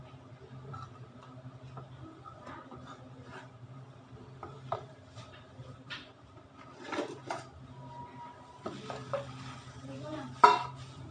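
Scattered clinks and knocks of kitchen work: a metal bowl and utensils being handled on a countertop, with one sharp metal clank near the end as the loudest sound, over a low steady hum.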